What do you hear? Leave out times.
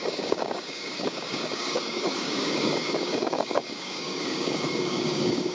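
ATR 72-600 twin turboprop's engines and propellers running on the landing rollout, a steady rough drone.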